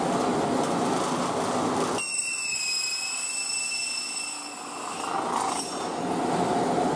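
Steady machine noise of a pipe-making line. About two and a half seconds in, a motor-driven circular saw gives a high, steady whine for about three seconds as it cuts a plastic pipe to length. The steady machine noise then returns.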